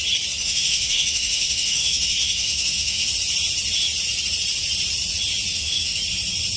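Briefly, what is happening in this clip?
A dense chorus of summer insects in a forest, a high-pitched buzzing that pulses rapidly and evenly, with a faint low rumble underneath.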